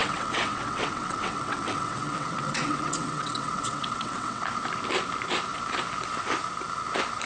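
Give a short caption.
A person biting and chewing crunchy peanut butter sandwich crackers.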